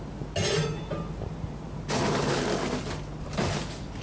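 Things being handled on a kitchen worktop: a sharp knock about half a second in, about a second of plastic-bag rustling, then another knock near the end as a plastic mixing bowl is moved.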